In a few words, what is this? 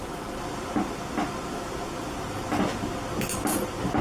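handling knocks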